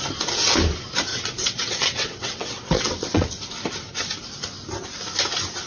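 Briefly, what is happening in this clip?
Irregular knocks and clunks of beer cans and bottles being picked up and set down on a wooden bar counter as it is cleared, a dozen or so separate bumps with short pauses between them.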